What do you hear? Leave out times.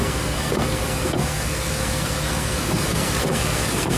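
Steady low rumble of an idling vehicle.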